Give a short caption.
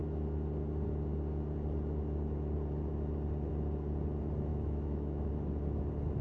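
Benelli 502C's parallel-twin engine through its stock exhaust, heard from the rider's seat on the move.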